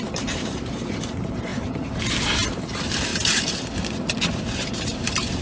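Chewing a mouthful of chicken and avocado burrito with the mouth closed: soft, wet mouth sounds, with a couple of brief rustles about two and three seconds in.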